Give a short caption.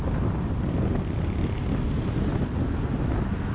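Steady road traffic noise with wind on the microphone.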